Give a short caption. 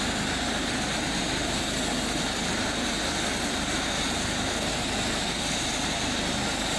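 Eurocopter EC135 air-ambulance helicopter running on the ground after a cold start, its turbine whine of high steady tones over the rush of the turning rotor.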